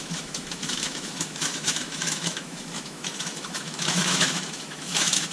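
Frozen broccoli, carrot and cauliflower pieces pouring from a crinkling plastic bag into a skillet of filling: a dense run of small clicks and plastic rustle, louder a little after three and a half seconds in and again near the end.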